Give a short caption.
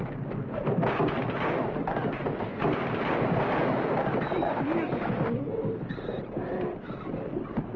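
A mule bucking and kicking loose, with repeated wooden crashes and thuds and indistinct shouting voices.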